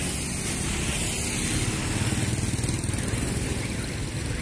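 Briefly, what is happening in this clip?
Steady road traffic noise, the running engines of passing motorbikes and vehicles.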